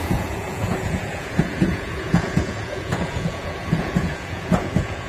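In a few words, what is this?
train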